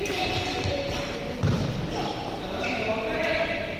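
Indistinct voices echoing in a large indoor sports hall, with one sharp thud about one and a half seconds in.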